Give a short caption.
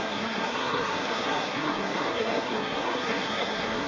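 Giant mechanical elephant's machinery running with a steady drone and hum, like a train engine idling.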